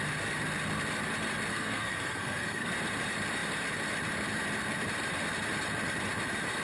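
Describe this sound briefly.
Onboard sound of a caged dirt champ kart's engine running steadily at low speed, with no hard revving, as it circulates in line under a yellow caution flag.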